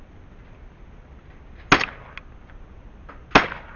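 Two shotgun shots at clay targets, about a second and a half apart, each a sharp crack with a short echo tail.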